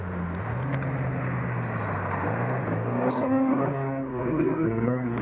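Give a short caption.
Rally car at full throttle approaching and passing on the stage, its engine note climbing in steps as it revs through the gears.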